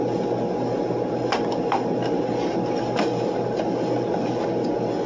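Chewing and mouth clicks while eating a sausage biscuit, three sharper clicks within the first few seconds, over a steady room hum.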